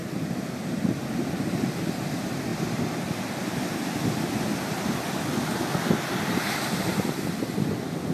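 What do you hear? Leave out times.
Ocean surf breaking and washing up a sandy beach.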